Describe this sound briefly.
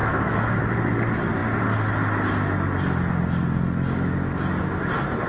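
Diesel locomotive engine running with a low, steady hum as the train creeps along the track, over a constant wash of city noise.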